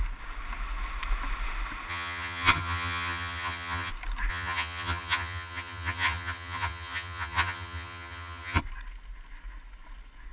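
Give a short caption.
Wind rushing over a helmet-mounted camera and tyres running over leaf-covered dirt on a downhill mountain bike descent, the rush swelling and easing with speed.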